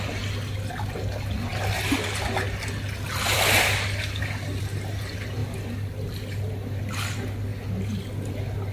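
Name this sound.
waves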